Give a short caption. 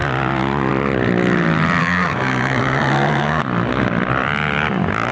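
Several racing ATV (quad) engines revving hard and easing off as they race, the pitch rising and falling over and over, with more than one engine heard at once.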